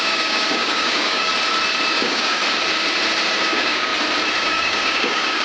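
Ready-mix concrete truck and concrete pump running loud and steady, an engine drone with a constant high whine over it, while concrete slides down the mixer chute into the pump hopper.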